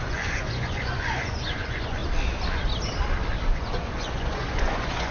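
Outdoor park ambience: ducks quacking and small birds chirping in scattered short calls, over a steady low rumble.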